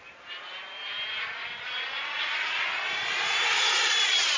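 Small Wren 54 Mk4 model jet turbine in a yellow F-16 RC jet on a high-speed low pass, its whistle and rush growing steadily louder as it approaches, then the pitch dropping near the end as it goes by.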